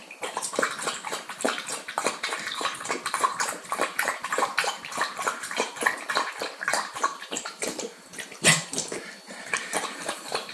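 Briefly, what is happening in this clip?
Dog lapping water from a plastic bowl: a long, steady run of quick, wet laps.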